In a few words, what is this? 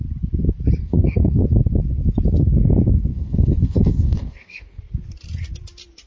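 wind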